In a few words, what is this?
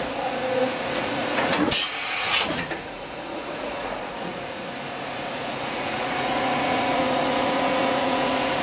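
machining center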